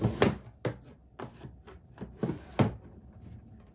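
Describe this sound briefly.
A scattered run of sharp knocks and clicks from something being handled by hand.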